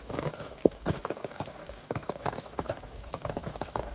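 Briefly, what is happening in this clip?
A brood of domestic chicks peeping.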